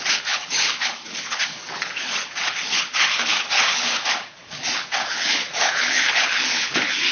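Scissors cutting through paper in one long continuous cut, a dense run of rasping snips with the paper rustling, pausing briefly about halfway through.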